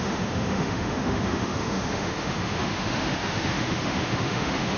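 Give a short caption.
Water of a frozen waterfall rushing steadily through an opening beneath its ice curtain, a constant, even hiss of falling water with no breaks.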